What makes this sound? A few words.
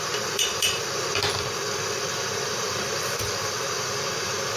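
hammer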